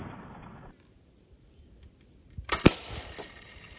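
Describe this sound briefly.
Homemade slingshot shots and balloons being hit.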